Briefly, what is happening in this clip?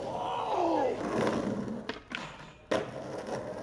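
Skateboard wheels rolling on concrete, broken by several sharp clacks of boards popping and landing.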